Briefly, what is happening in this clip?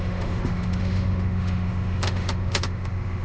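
John Deere tractor's diesel engine running steadily at low revs, heard from inside the cab.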